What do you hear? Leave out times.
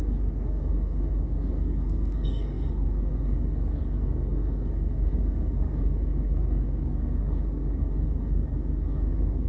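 Rear-loader garbage truck's diesel engine idling with a steady low rumble. A few faint clanks come from the wheeled bins being moved.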